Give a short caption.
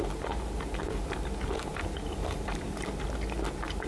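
Close-miked eating of a blue candy-coated strawberry.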